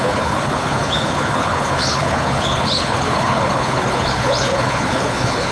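Small birds giving short, high chirps, five or so scattered through, over a steady outdoor background hiss.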